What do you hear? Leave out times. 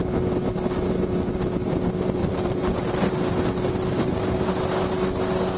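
Boat's outboard motor running steadily at cruising speed, a constant hum under the rush of water along the hull, with wind noise on the microphone.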